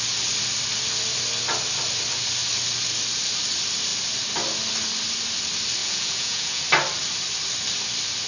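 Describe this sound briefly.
Meat sizzling on a Blackstone flat-top griddle.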